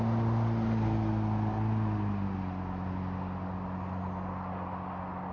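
2.3-litre four-cylinder Ford Bronco driving past, its exhaust note loudest about half a second in, then dropping in pitch and fading as it pulls away.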